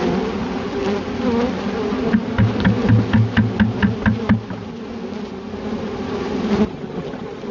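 Honeybee swarm humming steadily, heard from inside the hive. About a third of the way in comes a quick run of around ten sharp knocks, about five a second, and near the end the level drops suddenly.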